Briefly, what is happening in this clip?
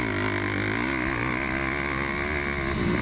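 Honda TRX450R quad's single-cylinder four-stroke engine revving hard under racing load.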